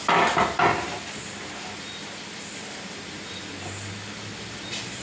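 Two sharp metal knocks about half a second apart as an iron tava is set against the gas stove's burner grate while being turned over, then a faint steady hiss from the lit gas burner.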